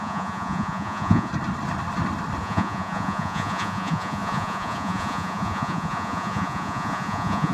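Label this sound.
bulldozer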